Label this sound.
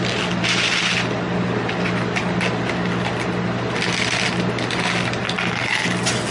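candy jar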